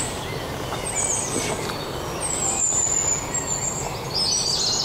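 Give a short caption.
Wild birds calling in woodland.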